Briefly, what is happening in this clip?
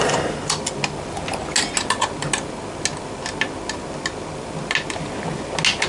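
Small metal clicks and light scraping as screws are undone with a precision screwdriver and a metal mounting bracket is worked off a laptop hard drive. The clicks are sparse and scattered.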